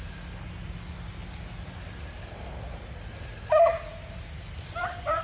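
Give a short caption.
A pack of rabbit hounds giving tongue as they run a jumped rabbit through the brush.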